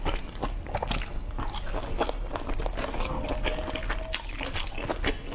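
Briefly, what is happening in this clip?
Close-miked eating sounds: wet chewing and biting of boiled dumplings, with sipping from a bowl of dipping sauce, a dense run of small mouth clicks throughout.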